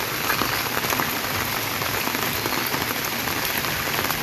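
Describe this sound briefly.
Steady rain falling on foliage and a wet dirt path.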